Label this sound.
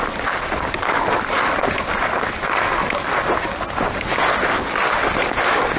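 footsteps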